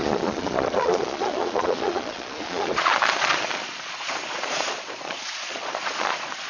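Wind buffeting the microphone over waves washing against shoreline rocks. About halfway through, the low wind rumble drops away, leaving the surging hiss and wash of the water.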